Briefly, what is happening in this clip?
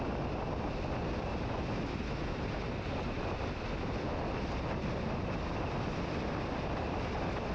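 Steady wind and road noise of a car driving, with wind rumbling on the microphone; the noise stays even throughout.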